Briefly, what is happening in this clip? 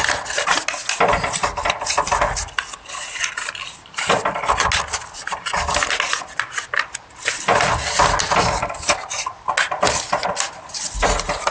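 A sheet of A4 paper being folded and creased by hand on a wooden tabletop: faint, irregular crinkling and rustling with short sharp crackles as the folds are pressed down.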